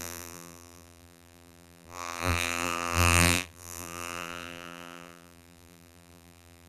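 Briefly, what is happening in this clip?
A man snoring in his sleep with his mouth open.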